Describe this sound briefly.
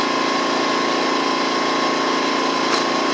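Small plastic clicks as the wiring connector clips in a scooter's handlebar stem are worked apart: a few faint ones.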